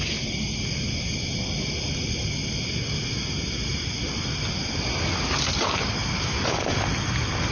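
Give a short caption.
Steady chorus of crickets trilling, several high-pitched tones held without a break.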